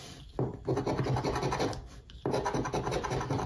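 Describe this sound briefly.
Round metal coin-style scratcher scraping the coating off a paper scratch-off lottery ticket in rapid back-and-forth strokes. It comes in three runs.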